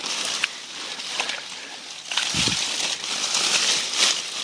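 Water sloshing and plants rustling as a net fish trap snagged in brush is hauled out of the water, with scattered clicks and a brief low thump about two and a half seconds in.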